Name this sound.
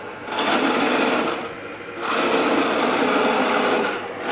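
RC tank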